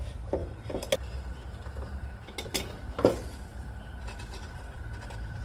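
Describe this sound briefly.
Small clicks, taps and scrapes of pliers working on a plastic motorcycle headlight housing.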